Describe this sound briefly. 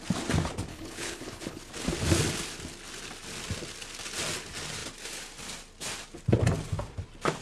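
A thump.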